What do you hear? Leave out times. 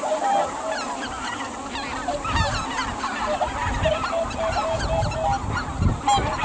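A mixed flock of greater white-fronted geese and Aleutian cackling geese calling on the water: many short, overlapping honking calls, kept up without a break.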